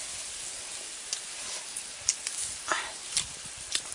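Squid sizzling on a hot flat rock over a wood fire: a steady hiss with a few scattered sharp crackles and pops.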